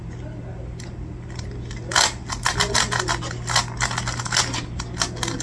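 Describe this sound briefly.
Magnetic Rubik's cube being turned quickly by hand.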